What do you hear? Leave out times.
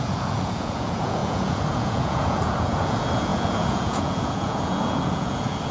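Rolls-Royce RB211-535 turbofan of a Boeing 757 running on the ground during an engine run.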